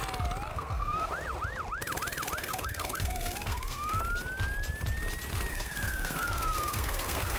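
Police siren sounding: a wail, then a quick run of rapid yelps, then one long slow rise and fall.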